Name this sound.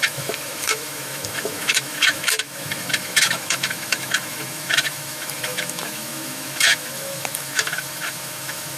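hand handling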